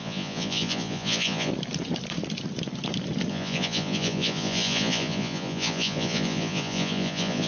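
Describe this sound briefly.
Log fire crackling.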